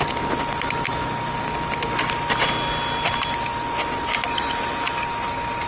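Irregular light clicks and ticks from a handheld camera being handled and zoomed, over a steady faint high tone.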